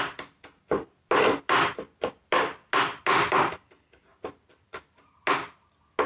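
Large kitchen knife mincing garlic on a plastic cutting board: a run of sharp chopping knocks, about two or three a second, with a short pause about four seconds in.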